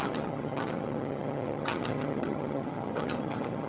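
Calculator keys being tapped: a run of short, irregularly spaced clicks, over a steady low hum.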